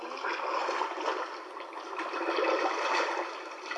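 Floodwater splashing and rushing, a rough, uneven wash of water noise, thin-sounding with no low end.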